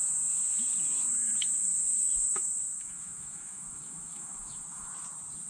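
Summer insects calling in a steady high-pitched drone, with a couple of faint clicks about one and a half and two and a half seconds in.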